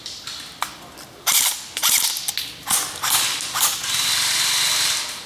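Airsoft guns firing: a few faint clicks, then two loud clusters of quick shots about a second and a half and two seconds in, and three more single cracks over the next two seconds. A steady hiss follows for about a second near the end.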